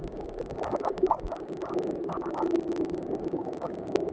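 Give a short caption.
Muffled underwater noise picked up by a GoPro in its waterproof housing, with scattered small clicks and knocks.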